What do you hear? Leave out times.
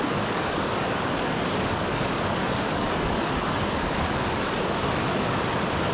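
River rapids rushing over rocks: a steady, loud wash of white water.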